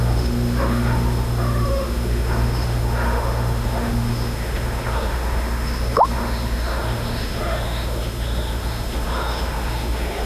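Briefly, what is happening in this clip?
Hunting dogs baying in the distance, faint and off and on, on a wild boar's trail.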